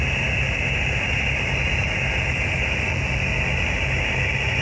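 Steady low engine rumble with a constant hiss, heard on the deck of a vessel on the river.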